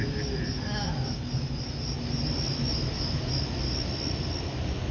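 Crickets chirping in a steady, fast, high trill that stops about half a second before the end, over a low steady rumble.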